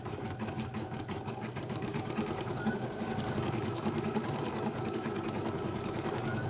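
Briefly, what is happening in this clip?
Brother BP1530L embroidery machine stitching out a design, its needle running in a fast, even rhythm as the embroidery arm moves the hoop.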